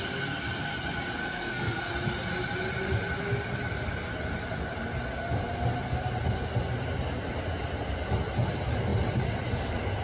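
JR East E233 series electric train pulling out, its inverter motor whine rising in pitch as it gathers speed. From about seven and a half seconds in, an E217 series train on the next track rumbles past with wheel clatter, growing louder toward the end.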